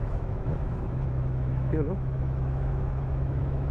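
Motorcycle cruising at a steady speed of about 45 km/h: the engine holds an even low hum under constant wind and road noise.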